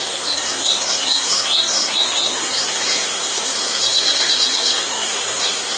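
Open-air ambience with a steady background hiss, and a small songbird singing a run of short, falling chirps followed by a rapid trill about three and a half seconds in.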